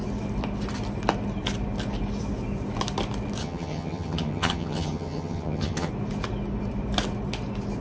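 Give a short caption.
A tarot deck being shuffled by hand.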